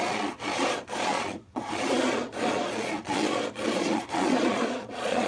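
A wooden 14-inch radius sanding block rubbed back and forth along a guitar's stainless steel frets, a quick rasping stroke about twice a second: fret leveling, taking the high frets down.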